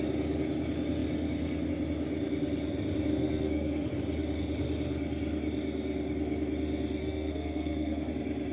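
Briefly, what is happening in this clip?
Steady low drone of a diesel railway locomotive's engine out of view, fading slowly.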